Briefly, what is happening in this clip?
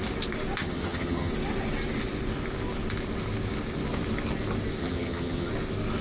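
A pot of chicken broth at a rolling boil gives a steady bubbling hiss. A few sharp metal clinks against the cookware come through it.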